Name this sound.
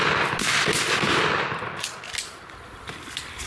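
shotgun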